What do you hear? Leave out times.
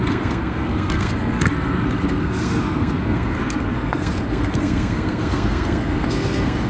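Steady low outdoor rumble, with a few faint clicks as pruning shears pry a broken piece out of a plastic drip-irrigation fitting.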